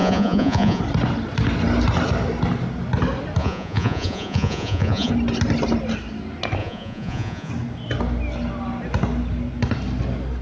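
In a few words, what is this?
basketball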